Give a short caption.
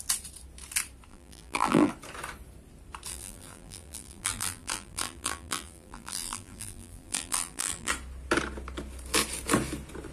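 Toy plastic fruit and vegetables being handled and pretend-cut: many irregular sharp clicks and taps of hard plastic pieces against each other and a plastic board, with short rasps as the Velcro-joined halves are pulled and cut apart.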